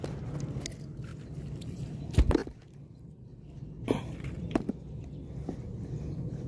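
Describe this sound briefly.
Handling noise from a just-caught fish being held up on the line: scattered sharp knocks and rubbing.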